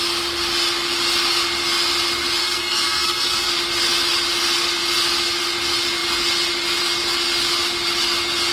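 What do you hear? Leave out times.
Hand-operated sandblasting table at work: a steady hiss of air and abrasive from the blast head, with a steady hum underneath.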